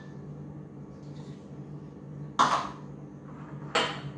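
Kitchen dishes handled on a granite countertop: a clatter about two and a half seconds in and a sharp knock near the end, over a steady low hum.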